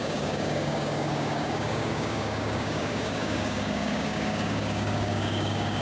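Large farm tractor's diesel engine running steadily up close, its low note changing a little about four seconds in.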